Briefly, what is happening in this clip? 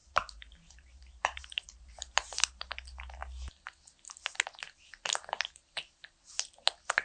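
Close-miked oil massage of a face: a constant irregular patter of tiny wet, sticky clicks and crackles as oiled fingers press and slide over the skin.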